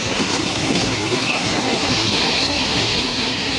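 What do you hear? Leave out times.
Small sea waves breaking and washing up a sandy shore with fine pebbles, a steady rush of surf that swells and eases.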